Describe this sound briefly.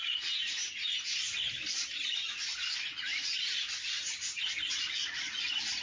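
Budgerigar chicks chirping and chittering without a break in the nest box, a dense stream of rapid high-pitched cheeps typical of chicks begging to be fed. Low rustling of movement in the nest bedding comes and goes.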